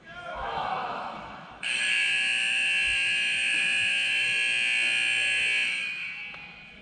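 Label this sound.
buzzer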